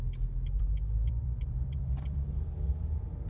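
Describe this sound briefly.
A car's engine and tyres rumbling from inside the cabin as it drives and accelerates out of a roundabout onto a motorway slip road, the engine note rising several times.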